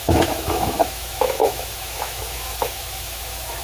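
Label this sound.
frying pan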